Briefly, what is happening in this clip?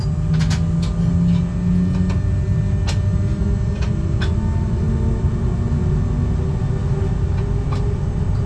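Z 20500 electric train running, heard from the cab: a steady rumble of wheels on rail, with a whining tone that slowly rises in pitch through most of the stretch as the train gathers speed. Scattered sharp clicks cut through now and then.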